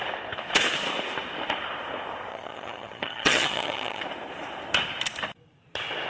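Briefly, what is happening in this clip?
Shotgun shots at clay targets.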